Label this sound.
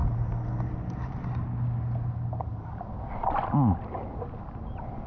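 fishing reel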